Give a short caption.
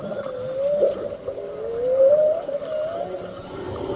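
Underwater marine mammal calls.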